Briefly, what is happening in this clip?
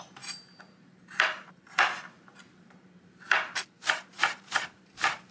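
Chef's knife slicing garlic, Korean zucchini and onion on a cutting board: a long series of sharp knife strikes against the board, irregular, with quick runs of strokes and short pauses between them.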